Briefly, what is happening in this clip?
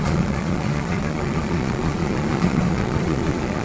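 Engines of a forklift and a container truck running steadily, with a few short knocks.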